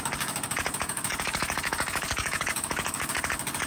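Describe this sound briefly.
Honda CBR650's inline-four exhaust crackling and popping in rapid volleys on the overrun: afterfire from a remapped pops-and-bangs tune.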